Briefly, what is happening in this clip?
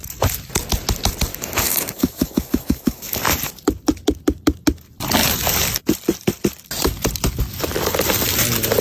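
Fingertip tapping on the caps of fresh wild mushrooms.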